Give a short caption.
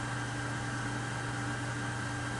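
A steady low hum throughout.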